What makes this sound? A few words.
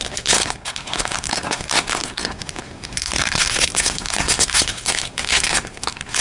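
foil wrapper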